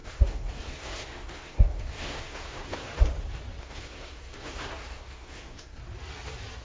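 Black plastic sheeting rustling and crinkling as it is pulled and spread over the ground, swelling and fading, with three short dull thumps in the first few seconds.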